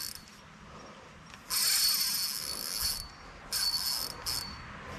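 Spinning reel's drag buzzing in short runs as a big snook pulls line off against it. There are four runs; the longest and loudest lasts about a second and a half, a couple of seconds in, and two quick ones follow.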